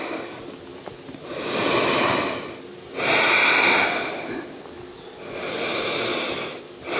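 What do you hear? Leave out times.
A woman breathing slowly and deeply while holding a yoga forward fold.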